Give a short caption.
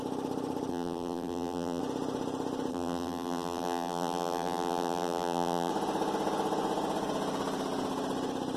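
Ingersoll Rand 7.5 hp belt-driven reciprocating air compressor running steadily, its electric motor driving the pump flywheel through V-belts.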